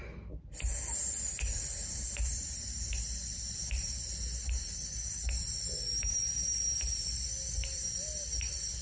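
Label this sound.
hissing voice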